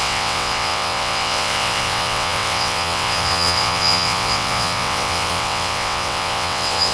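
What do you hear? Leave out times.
G-scale model container train of double-stack well cars rolling past on garden railroad track: a steady whirring rumble of many wheels on the rails.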